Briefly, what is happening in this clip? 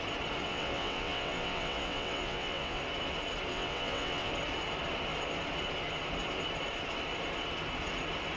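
Clausing 1500 metal lathe running and turning down round stock, the cutting tool throwing chips. A steady machine noise with a constant high whine, no change in pace.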